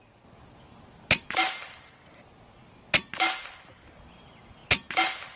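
Kalibrgun Cricket 2 Tactical .22 PCP air rifle firing three shots from the magazine, a little under two seconds apart. Each sharp crack is followed about a quarter second later by a longer, duller sound.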